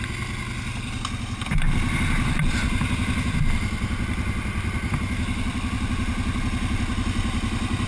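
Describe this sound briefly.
ATV engine running.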